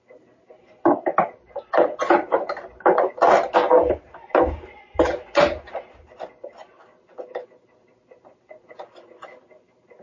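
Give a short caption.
Small clamps and tools being handled against the open wooden body of an archtop guitar.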